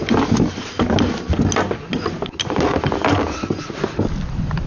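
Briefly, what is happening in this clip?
Hands working and spreading maida dough on a floured steel table: a run of soft slaps, knocks and rubbing.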